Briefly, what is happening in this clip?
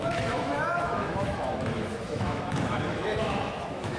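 Indoor basketball game: a ball bouncing on a wooden court and players calling out, echoing in a large sports hall.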